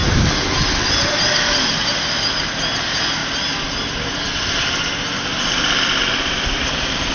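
Town street ambience: road traffic rumbling past, with gusts buffeting the microphone near the start. Short high chirps repeat through the middle.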